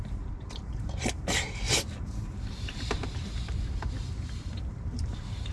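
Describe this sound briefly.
A person chewing and biting food close to the microphone, with scattered short crunches and small scrapes.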